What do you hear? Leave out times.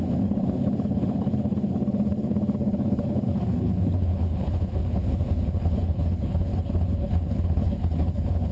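Blueprint Engines 540 cubic-inch big-block Chevy V8 running while the truck drives, heard from under the frame close to the exhaust pipes, with road noise.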